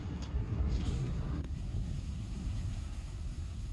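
Steady low rumble of engine and tyre noise heard inside the cabin of a moving car.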